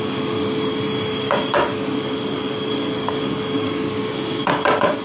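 A few sharp knocks and clacks against a mixing bowl of flour breading: a pair about one and a half seconds in and a quick run of three near the end, over a steady background hum.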